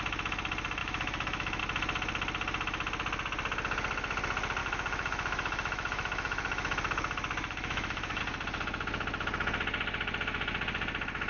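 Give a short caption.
Vehicle engine running steadily under load as it climbs a dirt road, a continuous even drone.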